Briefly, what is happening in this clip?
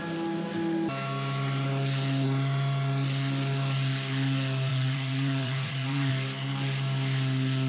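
Mirka orbital sander running continuously against the edge of a gloss-faced plywood cupboard door, putting a small 45-degree bevel on it so the T-trim can be knocked on without chipping the coating. A steady motor hum with sanding hiss.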